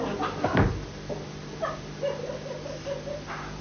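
A man's brief wordless vocal sounds, with a short low thump a little under a second in and a faint hum in the middle.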